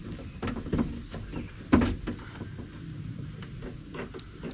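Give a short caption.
Irregular clicks, knocks and rattles of hands and hardware working inside a pickup's steel door shell while a side mirror's mounting nuts are fitted by reaching through the door's openings. The knocks come singly and in small clusters.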